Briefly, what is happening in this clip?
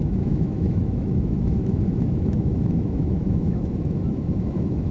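Boeing 747-400 heard from inside the cabin during its takeoff roll.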